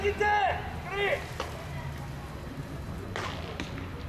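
A person's loud, high-pitched drawn-out shouts at a baseball game, two calls that end about one and a half seconds in, followed by a few isolated sharp knocks over low background murmur.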